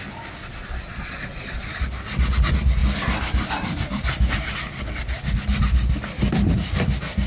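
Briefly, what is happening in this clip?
Cotton cloth rubbing shoe polish into a leather shoe, a soft continuous scratchy rubbing in uneven strokes.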